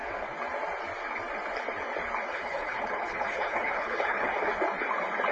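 Stream water running and splashing as Cavalier King Charles spaniels wade through it, heard through a television speaker. The splashing is a little louder near the end.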